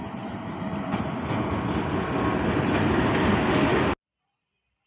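Diesel locomotive at the head of a passenger express approaching and passing close by, its engine and wheel noise growing louder. The sound cuts off suddenly about four seconds in.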